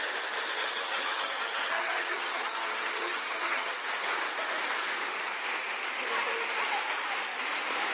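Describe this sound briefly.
Steady rush of water pouring from water-slide outlets and splashing into a pool, with faint voices mixed in.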